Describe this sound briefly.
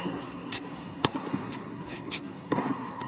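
Tennis rally on an indoor hard court.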